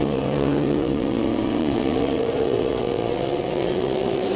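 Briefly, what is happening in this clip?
Race truck's engine heard from inside the cab under racing load.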